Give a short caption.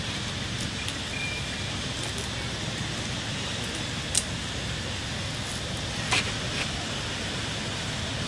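Steady outdoor background noise, a low rumble and hiss.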